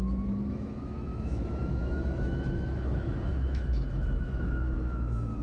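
Electric drive of a 2017 MAN Lion's City Hybrid city bus whining over a deep engine and road rumble. The whine rises slowly in pitch as the bus gathers speed, peaks about halfway through, then falls again as it slows.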